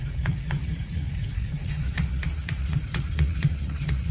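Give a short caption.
Stainless Opinel knife blade being rubbed flat against a wet ceramic whetstone (an AliExpress diamond ceramic 3000), fingers pressing the whole side of the blade onto the stone.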